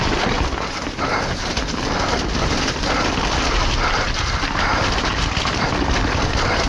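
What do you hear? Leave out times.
Downhill mountain bike running fast over a rough, muddy trail: a steady rushing noise with irregular rattling knocks from the bike as it hits bumps and roots.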